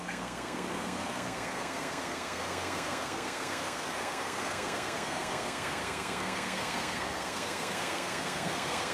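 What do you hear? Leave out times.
Wooden cargo boat's engine running hard against a strong current, mixed with the rush of water pouring through a sluice gate.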